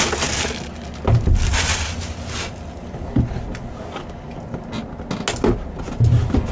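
Cellophane shrink wrap crinkling as it is stripped off a cardboard hobby box of trading cards, then the box being handled, with a few short knocks, the loudest about five seconds in.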